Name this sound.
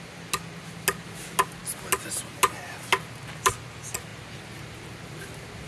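knocking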